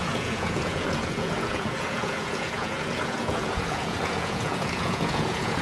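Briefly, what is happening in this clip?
A light switch clicks.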